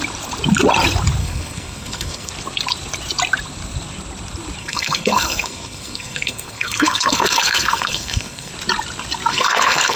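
Water sloshing and splashing in a few short, irregular bursts, the loudest about six and a half and nine and a half seconds in, as people move and grope through shallow water while fishing by hand.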